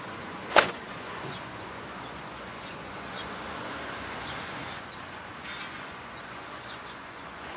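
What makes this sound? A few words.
car door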